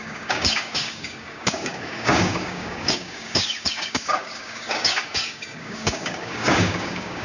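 Stamping press running a multi-station deep-drawing die: a string of sharp metallic clanks and knocks, a few a second, with heavier clusters every second or two, over a steady low machine hum.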